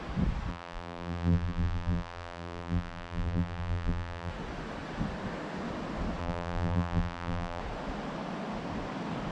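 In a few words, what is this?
wind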